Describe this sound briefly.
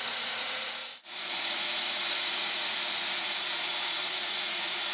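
Work Sharp Ken Onion Edition electric belt sharpener running with its coarsest red abrasive belt, grinding steel off the spine of a chef's knife to reshape its broken tip.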